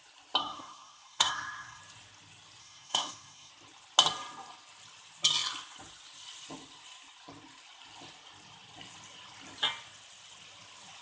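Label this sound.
spatula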